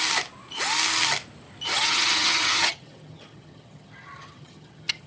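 Buildskill cordless screwdriver's electric motor run in three trigger pulls, two short and a last one about a second long, each spinning up and winding down. A single sharp click near the end.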